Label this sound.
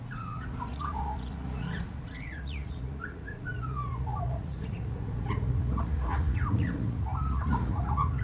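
magpie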